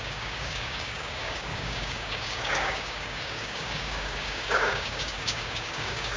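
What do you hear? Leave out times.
Steady rain falling.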